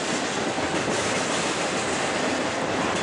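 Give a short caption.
Freight train of enclosed autorack cars rolling past, a steady loud rumble of wheels on rail with repeated wheel clicks as the cars go by.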